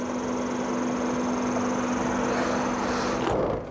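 Steady low hum with a faint high whine and a rushing noise from the motor bay of a switched-on Nissan Leaf electric car. About three and a half seconds in, a single loud thump as the bonnet is shut, and the hum stops.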